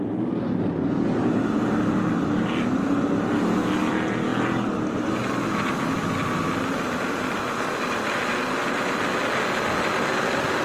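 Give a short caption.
Stadium Super Truck's V8 engine heard from inside the cab, running hard at racing speed with its pitch rising and falling.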